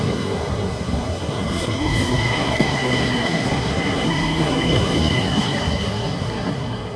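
Double-deck passenger train rolling past, its wheels rumbling on the rails with a steady high-pitched wheel squeal from about one and a half seconds in. The sound fades off near the end as the last coach goes by.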